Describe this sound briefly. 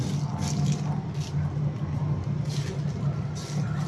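Steady low machine hum with no change in pitch, with a few brief hissy scuffs over it.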